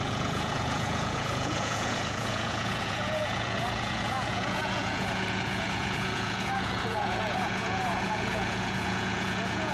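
John Deere 5050 D tractor's three-cylinder diesel engine running steadily while the tractor is bogged down in deep mud. Men's voices call out over it from about three and a half seconds in.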